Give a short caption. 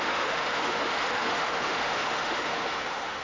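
Water from a pool's waterfall feature spilling and running steadily.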